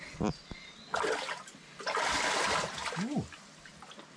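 Water splashing as a large snakehead fish is handled out of a trap: a short splash about a second in, then a louder one lasting most of a second. A couple of brief low thuds come before and after.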